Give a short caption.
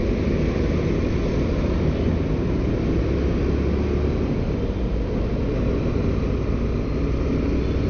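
A motorcycle riding through city traffic: its engine runs under a steady, loud low rumble of wind and road noise on the microphone.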